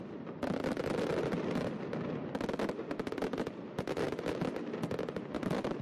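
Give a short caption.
Loud, continuous barrage of a Pirotecnia Caballer FX castillo fireworks display: aerial shells and ground effects bursting in rapid, overlapping bangs and crackle with no let-up.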